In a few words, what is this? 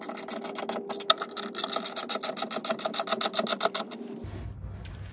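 ratchet wrench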